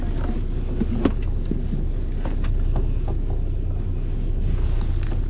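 Steady low rumble of a fishing boat's engine running at sea, with a few faint clicks about a second in.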